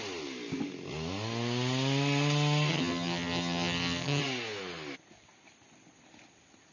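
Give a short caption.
A two-stroke chainsaw revs up and runs at high speed while cutting wood, its engine note sagging and recovering several times under load.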